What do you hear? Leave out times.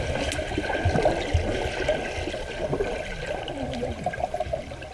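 Muffled water in a swimming pool, heard from a camera held underwater.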